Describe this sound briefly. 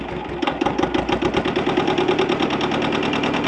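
Yanmar 155D tractor's two-cylinder diesel engine running, its speed rising and falling several times.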